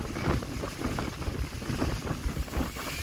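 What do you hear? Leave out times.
Wind buffeting the microphone on a boat's deck in gusts, over churning water and the boat's engine.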